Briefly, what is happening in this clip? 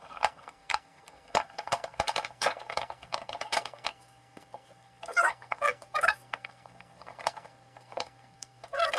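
Sped-up clicking and clattering of a screwdriver and small screws as the metal case of a MOTU UltraLite audio interface is taken apart: quick clusters of ticks and rattles, broken by a few short, loud warbling squeaks.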